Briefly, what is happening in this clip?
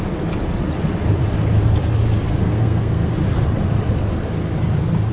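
Bay boat's outboard motor running steadily under wind buffeting the microphone and the rush of water.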